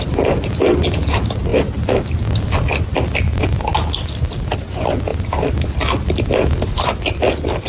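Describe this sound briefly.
A person biting and chewing a white food close to the microphone, with many quick, irregular crunches.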